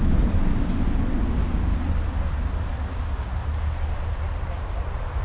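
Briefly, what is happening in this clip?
Outdoor city ambience.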